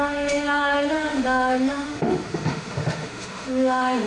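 A cappella singing voice holding long notes that step up and down in pitch, with a brief sharp noise about two seconds in.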